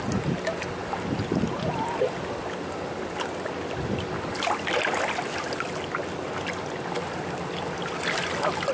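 Small river waves lapping and trickling at the shoreline, with a faint steady hum underneath and a couple of slightly louder splashes, about halfway through and near the end.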